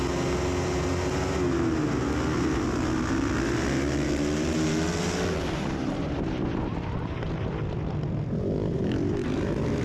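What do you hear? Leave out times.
Dirt-track racing motorcycle engines heard on board, a grid of bikes revving with pitch rising and falling.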